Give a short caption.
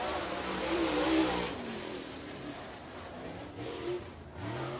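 Dirt super late model race car's V8 engine at speed on a lap of the track. Its pitch wavers up and down.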